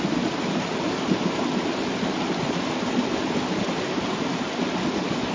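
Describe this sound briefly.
Running water flowing steadily, a continuous even rush.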